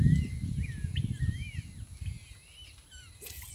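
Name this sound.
bird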